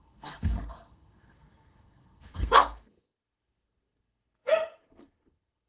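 A Boston Terrier barks twice, about two seconds apart. After a pause, a bulldog puppy gives one short, higher bark.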